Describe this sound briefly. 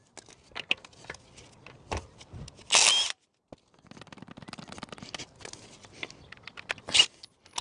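Wheel nuts being taken off a car's front wheel.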